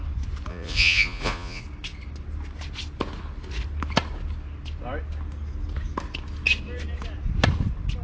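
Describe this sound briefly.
Tennis rally on a hard court.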